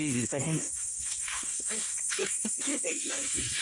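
Brief bursts of a person's voice in the first second and again near the end, over a steady high-pitched buzz of insects in the trees.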